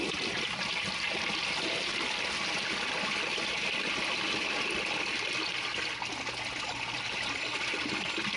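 Kohler toilet with an Aquapiston canister flush valve flushing, the handle held down to keep the valve open: a steady rush of water swirling through the bowl that eases a little near the end.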